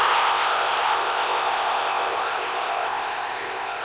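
A steady rushing hiss with no distinct events in it, slowly fading over the few seconds.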